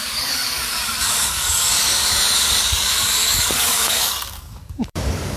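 Small folding quadcopter drone's propellers whirring with a high-pitched whine, the pitch stepping up a little once or twice, then stopping after about four and a half seconds. Wind rumble on the microphone follows briefly near the end.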